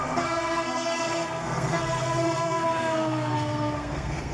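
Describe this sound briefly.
WDM-3A diesel locomotive sounds two long horn blasts.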